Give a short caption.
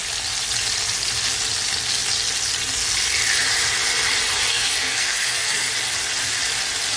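Chicken thighs sizzling skin side down in hot olive oil in a frying pan, a steady hiss. It swells louder a few times as more thighs are laid into the oil.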